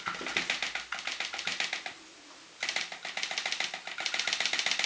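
Paintbrush rapidly tapping and scrubbing on a wax-coated wood panel, a fast run of ticks about ten a second. It comes in two bursts, the second from about three seconds in, and a third begins near the end.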